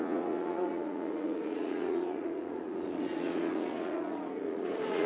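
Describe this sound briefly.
Several endurance-racing superbike engines at high revs, their pitches climbing and dropping through gear changes and throttle as the pack races past.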